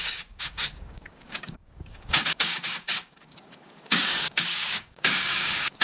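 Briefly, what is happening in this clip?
DeWalt cordless driver with a 13 mm socket spinning out the bolts of a rear differential cover. It runs in a series of short bursts.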